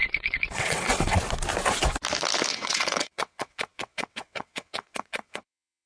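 Plastic packing wrap crinkling and rustling for about two and a half seconds, after a short rapid run of pulses at the start. Then a train of sharp, evenly spaced clicks, about six a second, that stops a little before the end.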